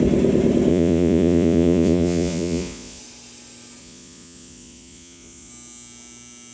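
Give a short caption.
1988 Emglo twin-head air compressor running steadily under load.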